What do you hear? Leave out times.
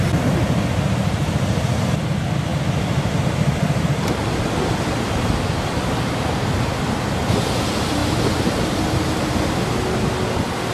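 Waves breaking on a sandy beach: a steady rush of surf mixed with wind.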